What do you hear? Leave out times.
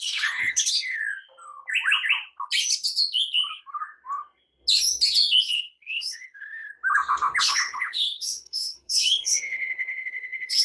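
White-rumped shama singing a rapid, varied stream of whistles, trills and chattering phrases, ending with one long steady whistle.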